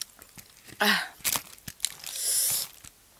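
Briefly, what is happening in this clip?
Close-up chewing and small wet mouth clicks of someone eating spicy instant ramen noodles.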